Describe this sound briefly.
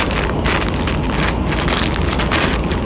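Thin plastic packaging crinkled and torn by hand.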